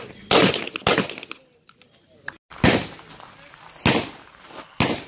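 Shotgun fired five times at uneven intervals: two quick shots about half a second apart about half a second in, then three more spaced roughly a second apart.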